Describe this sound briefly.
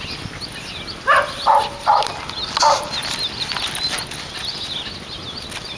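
A dog barking.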